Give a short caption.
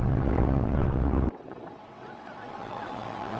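Wind buffeting the microphone over the low rumble of a ferry's engine.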